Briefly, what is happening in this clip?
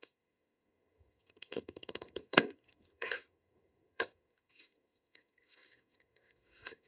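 Glossy slime being poked, pressed and kneaded by hand.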